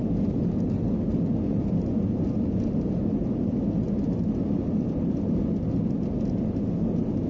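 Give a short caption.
Jet airliner's cabin during the takeoff roll and liftoff: the engines at takeoff power make a loud, steady, deep rumble together with the runway noise.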